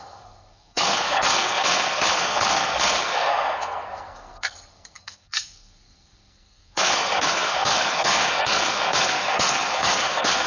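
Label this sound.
pistol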